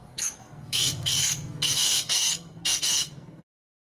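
Black francolin (kala teetar) calling: a run of about eight harsh, scratchy notes, several in quick pairs, cutting off suddenly near the end.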